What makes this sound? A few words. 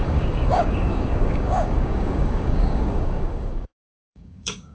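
animal call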